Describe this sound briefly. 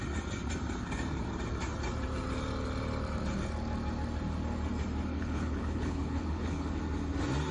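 2003 Polaris Freedom 700cc two-stroke jet ski engine running just after starting, idling steadily.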